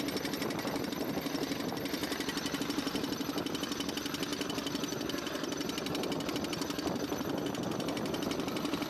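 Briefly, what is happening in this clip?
Down-the-hole air hammer on a tracked pile-driving rig hammering rapidly and continuously as it drills into the ground, driven by compressed air.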